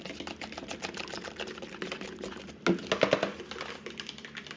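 Spoons stirring sticky slime in stainless-steel bowls: rapid clicking and scraping of the spoons against the metal bowls, with a louder run of strokes about three seconds in.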